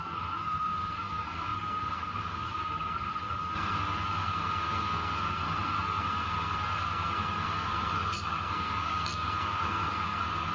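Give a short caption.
Harrison metal lathe running with a steady high whine and a low hum from its headstock.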